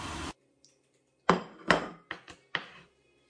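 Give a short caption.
Kitchen cooking sounds.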